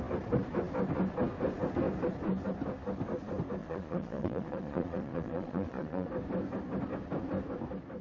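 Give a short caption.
00 gauge model tank locomotive with a DS10 motor running with a train of coaches. The wheels make a dense, rapid clicking over the track, with a steady motor hum underneath.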